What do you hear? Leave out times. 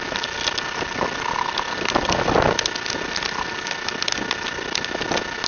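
Hand brush scrubbing the dust and loose char off a charred shou sugi ban wood board, heard as light scratchy strokes and clicks.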